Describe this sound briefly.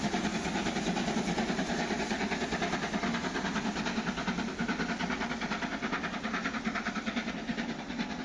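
Steam-hauled passenger train, rebuilt Bulleid West Country Pacific 34046 "Braunton" and its coaches, running past with a steady clatter of wheels on the rails.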